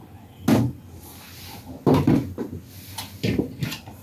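The plastic lid of a drip coffee maker shut with one sharp clack a little under a second in, followed by a few softer knocks and clicks from handling the machine.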